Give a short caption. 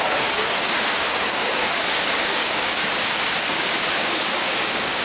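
Steady rushing of flowing water, an even hiss-like noise with no breaks.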